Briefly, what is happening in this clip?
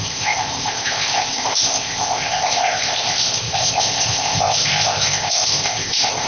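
Shower running, water spraying and splashing onto a tiled floor, with a few sharp clicks along the way.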